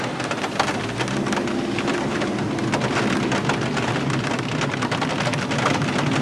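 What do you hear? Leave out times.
Steady rain with many small drop hits, over the low hum of a car driving on a wet road.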